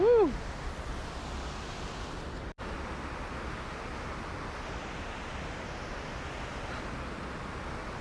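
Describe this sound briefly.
Steady rush of river water pouring over a weir, an even hiss with no rhythm.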